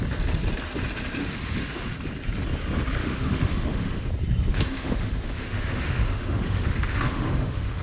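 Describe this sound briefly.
Wind buffeting the microphone during a fast mountain-bike descent, with knobby tyres rolling over dry dirt and loose rock and the bike rattling over bumps.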